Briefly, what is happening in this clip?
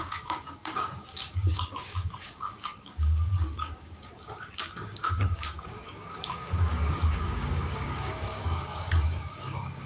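People eating snapper-head curry and rice with their hands: close chewing.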